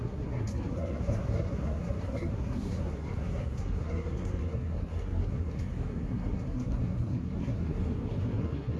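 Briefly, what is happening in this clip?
Bus engine and road noise heard inside the driver's cab.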